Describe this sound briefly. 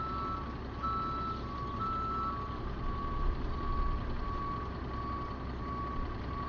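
A truck's reversing alarm beeping steadily over an engine rumble.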